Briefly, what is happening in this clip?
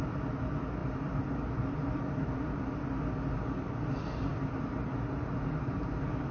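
Steady low mechanical hum and rumble from running room machinery.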